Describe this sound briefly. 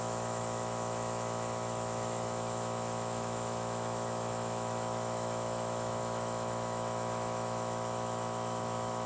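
Electric air compressor running, a loud, steady pitched hum with many overtones and no change in speed.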